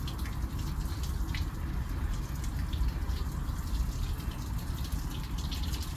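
Water pouring from a plastic watering can's rose spout onto leafy plants and soil, a steady shower of water with many small droplet ticks, over a low steady rumble.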